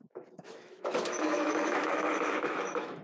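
Pull-down projector screen rolling up onto its spring roller: a steady mechanical whir that starts about half a second in, runs for about two seconds and fades out near the end.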